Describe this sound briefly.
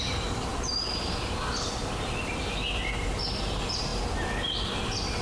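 Songbirds chirping and trilling, many short calls overlapping, over a steady low rumble of outdoor background noise.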